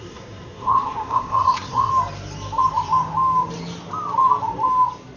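Zebra dove (perkutut) cooing: three phrases of quick, clipped coos, each of three or four notes, about a second apart.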